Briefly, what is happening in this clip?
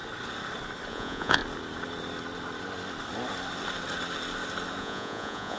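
Motorcycle engines running at low speed on a loose gravel track, the engine note steady.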